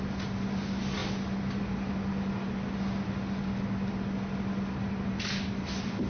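Steady low hum over a low rumble, the studio's background noise. Two brief soft brushing sounds come through, about half a second in and again near the end.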